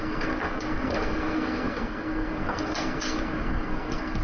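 Disc tray of an LG CD-RW/DVD-ROM combo drive pushed shut by hand, with a few clicks and knocks, the sharpest two about three seconds in, over the steady hum of a desktop PC's cooling fans.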